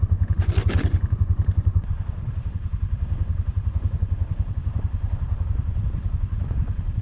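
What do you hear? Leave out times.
Can-Am Defender HD7 utility vehicle's engine idling steadily.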